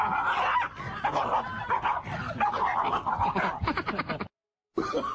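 An animal's rapid, noisy cries, loud and irregular, that cut off suddenly about three-quarters of the way through; after a brief gap a different sound with wavering pitch begins.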